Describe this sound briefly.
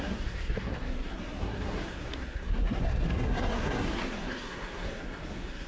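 Wind rushing over the microphone during a fast ski descent.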